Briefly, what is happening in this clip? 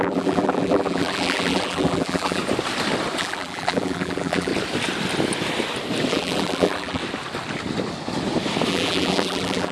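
Steady wind buffeting the microphone over the wash of small sea waves breaking on a sandy shore.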